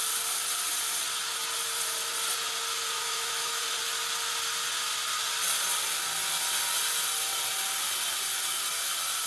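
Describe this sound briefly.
Large log band saw running and cutting lengthwise through a log fed on its carriage: a steady hissing rasp of the blade through wood. The hiss swells and eases a few times as the cut goes on.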